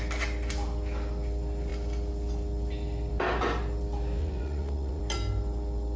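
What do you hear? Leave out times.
Pots, pans and utensils clinking and knocking at the stove.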